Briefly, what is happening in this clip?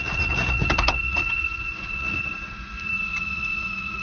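Cockpit sounds of a parked Piper Super Cub.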